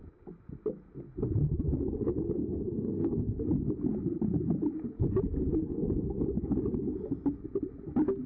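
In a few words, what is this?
scuba bubbles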